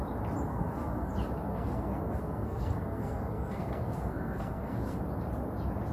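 Steady low outdoor hum of the city, with faint short chirps of small birds scattered through.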